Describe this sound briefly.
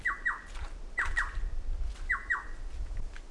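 Low wind rumble on the microphone.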